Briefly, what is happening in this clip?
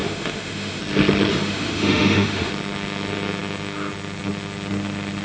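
Philips Stella 533 valve radio giving a steady hum with hiss and static that swell and fade as its antenna knob is turned.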